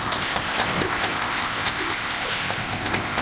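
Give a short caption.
Fire engine's diesel engine running steadily at the scene, with regular ticks through it, under a continuous hiss of water and steam from a hose stream on a burning car.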